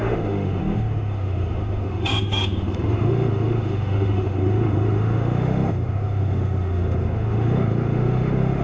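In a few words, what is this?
motorcycle engine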